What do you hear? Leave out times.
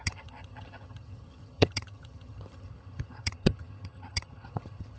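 Sharp, irregular clicks and taps of pen input on a computer as a short note is handwritten on screen: some fifteen to twenty separate clicks spread unevenly, one stroke after another.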